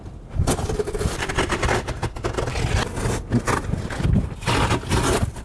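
Blue painter's tape being peeled off along a bathtub rim: irregular crackling and ripping, with the rustle of the peeled tape being bunched up.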